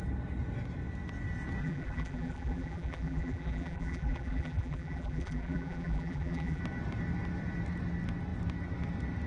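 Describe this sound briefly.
Airbus A330-300's General Electric CF6-80E1 turbofan engines at takeoff thrust during the takeoff roll, heard from inside the cabin: a steady, loud engine noise with high whining fan tones over a deep rumble from the wheels on the runway, with a few light rattles.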